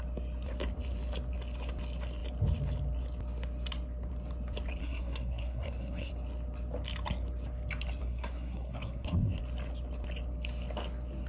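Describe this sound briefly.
Close-up chewing and biting into honey garlic chicken and rice, with many small crisp clicks and a few louder soft thumps. A steady low hum lies underneath.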